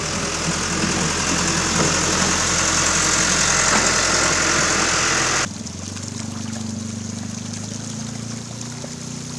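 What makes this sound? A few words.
backhoe engine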